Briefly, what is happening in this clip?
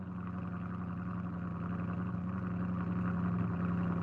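Maserati GranTurismo MC Centennial Edition's V8 idling, its pitch slowly falling as the idle settles.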